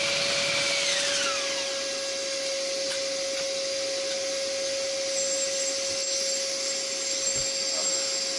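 Diamond core drill boring a flue hole through a brick wall, with a dust-extraction vacuum running on the same hose. There is a loud steady motor whine over a rushing noise, and near the end the whine falls in pitch as the motor winds down.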